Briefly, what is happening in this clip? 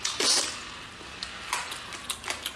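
Close-miked chewing of spicy enoki mushrooms and braised pork trotter.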